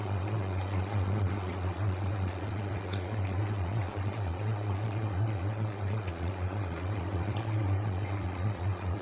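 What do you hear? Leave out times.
Fish broth simmering and bubbling in a wok over a gas burner, with a steady low hum underneath and a few faint ticks.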